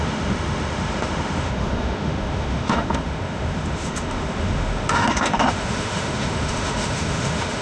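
One sharp knock about two and a half seconds in, then a quick run of light clinks about two seconds later, like hard objects knocked together, over a steady hiss.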